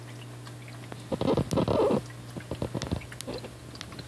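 Common snapping turtle biting and working at a large goldfish at the water surface: a loud burst of wet noise lasting about a second, starting a little over a second in, then a few scattered sharp clicks, over a steady low hum.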